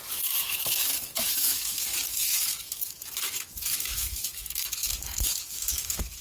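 Dry fallen leaves and twigs crackling and rustling as someone moves through them and handles thin dry branches, with one sharp crack a little after five seconds in.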